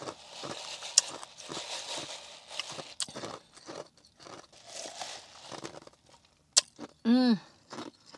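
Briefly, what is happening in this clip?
Ice from a drink cup being chewed with the mouth close to the microphone: irregular crunches and crackles.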